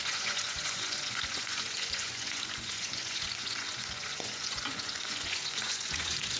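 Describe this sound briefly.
T-bone steak frying in butter and olive oil with garlic cloves in a pan.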